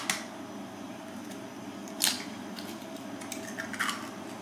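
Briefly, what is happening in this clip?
An egg cracked against the rim of a glass bowl.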